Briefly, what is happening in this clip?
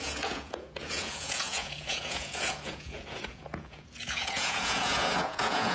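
Thick, fluffy humidifier-grown freezer frost being crushed and sifted under a gloved hand, with dense small crunches and crackles.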